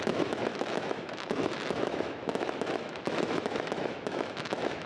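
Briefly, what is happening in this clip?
Aerial fireworks display: shells bursting in rapid, nearly continuous volleys of bangs, with crackling stars between them.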